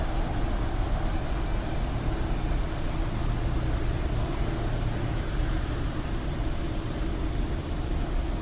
Cockerill-Sambre, blast furnace, soccer match
Cockerill-Sambre blast furnace plant and the noise of the crowd at a soccer match on the opposite bank of the river at Standard de Liège. Zoom H2.
Seraing, Belgium, 14 November 2008